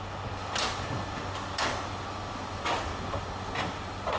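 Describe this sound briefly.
A crane's engine running steadily at a low hum.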